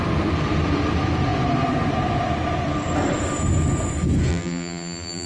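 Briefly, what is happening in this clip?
Metro train braking into a station, heard from inside the car by the doors: a steady rumble of wheels and motors with a faint falling whine.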